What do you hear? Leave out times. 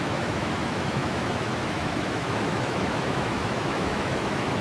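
Steady, even rushing noise with no rhythm or pitch.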